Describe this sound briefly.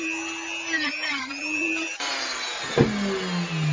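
Handheld rotary tool with a sanding drum running at speed, sanding down the tip of a bicycle spoke, the grinding rising and falling with the contact.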